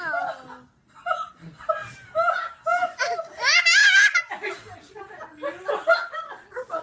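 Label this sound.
child laughter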